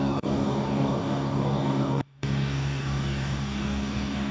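John Deere 2038R compact tractor's three-cylinder diesel engine running steadily under mowing load, driving its 72-inch mid-mount deck. The sound drops out briefly about halfway through.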